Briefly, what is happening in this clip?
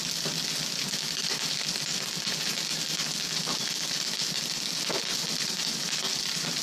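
Crumbled smoked breakfast sausage sizzling on the steel top of a portable Blackstone griddle.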